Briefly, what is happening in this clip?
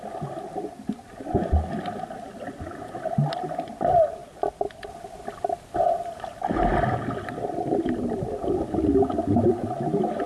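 Muffled underwater water sound heard through a camera's waterproof housing.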